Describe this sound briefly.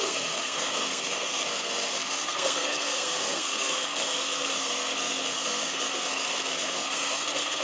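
Countertop blender running, churning a thick cake batter.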